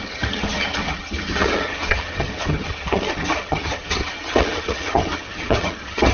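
Footsteps going down a narrow cellar staircase: irregular scuffs and taps of shoes on the steps, with one sharper knock a little over one and a half seconds in.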